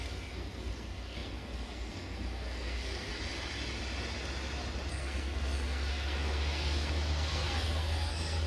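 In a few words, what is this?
dump truck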